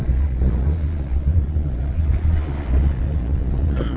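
Wind blowing across a phone's microphone by the water, a steady low buffeting.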